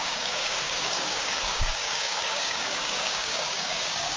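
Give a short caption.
Steady rushing hiss like running water.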